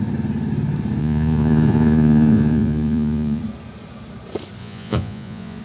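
VW Vento's 1.6 TDI common-rail diesel engine (CLNA) running, growing louder for a moment, then stopping abruptly a little over halfway through. Two faint clicks follow.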